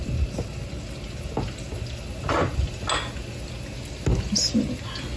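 Chopped tomato pieces dropped by hand and then tipped from a bowl into a plastic blender jar: about six soft knocks and thuds, with a sharper clink about two and a half seconds in.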